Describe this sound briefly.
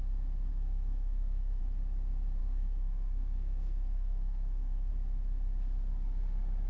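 Jaguar F-Pace's 3.0-litre V6 diesel running steadily, heard as a low, even rumble inside the cabin.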